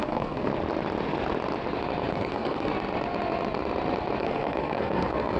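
Fireworks crackling: a dense, unbroken run of many small overlapping pops and cracks over a low rumble.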